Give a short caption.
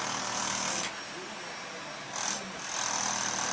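Electric demolition hammer with a chisel bit chipping concrete from a reinforced wall.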